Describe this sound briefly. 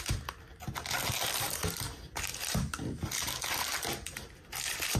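Foil trading card pack wrappers crinkling and rustling as a handful of Topps baseball packs are pulled out of a cardboard hobby box and stacked on a desk, with a few short knocks as the packs are set down.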